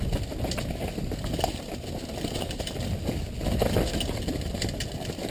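Mountain bike rolling fast down a rough, leaf-covered dirt trail: tyres rumbling over the ground, with the bike rattling and knocking over bumps.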